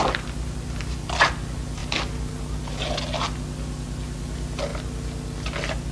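Steady low hum with a few brief, faint knocks or scuffs scattered through.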